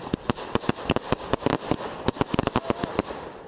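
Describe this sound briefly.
Fireworks firing at close range in a rapid, continuous barrage of sharp bangs and crackles.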